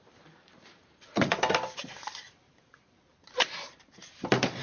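A few small clicks and clinks from a small wooden object being handled: a quick cluster about one and a half seconds in, then two short ones near the end.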